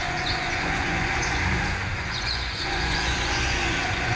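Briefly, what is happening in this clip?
Go-kart engines running at speed, their pitch rising and falling again and again as the kart accelerates and lifts off through the corners.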